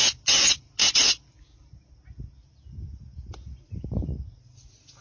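Black francolin calling from close by: a quick series of about four loud, harsh notes in the first second and a half, then only faint low noises.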